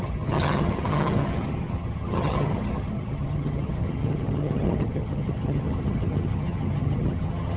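1957 Ford Thunderbird's 312 V8 heard at the exhaust outlets in the rear bumper: a low rumble, with a few quick throttle blips in the first few seconds, then settling into a steady idle, and one more blip near the end.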